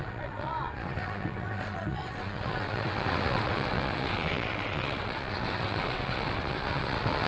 Bihu Park, Taipei City - The sound of firecrackers
Distance came The sound of firecrackers
Please turn up the volume a little. Binaural recordings, Sony PCM D100+ Soundman OKM II
Taipei City, Taiwan